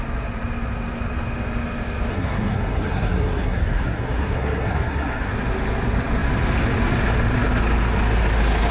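Van engine and tyres approaching, growing steadily louder as the van draws near, with a few sharp clicks near the end.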